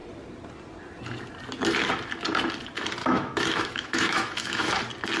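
Ice cubes rattling and clinking in a double-walled glass as an iced latte is stirred with a glass straw, starting about a second in and going on in quick, uneven strokes.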